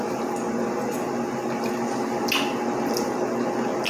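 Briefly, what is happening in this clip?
Metal fork clicking and scraping against a plate several times.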